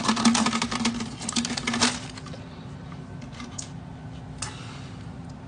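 Plastic packaging crinkling and clicking as small plastic surprise packets are pulled out of a Barbie Color Reveal tube and dropped on the counter. The crinkling lasts about two seconds, then a few faint clicks over quiet room sound.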